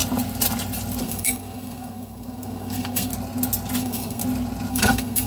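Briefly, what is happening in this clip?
Ramen broth bubbling steadily at the boil in a glass saucepan, with scattered sharp clicks as metal tongs and kitchen scissors knock against the pot while dumplings are cut up in it.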